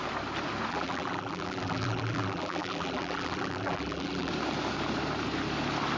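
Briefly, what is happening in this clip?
Jeep Wranglers driving slowly along a wet, muddy trail: engine rumble and tyres splashing through puddles and standing water, with wind noise on the microphone.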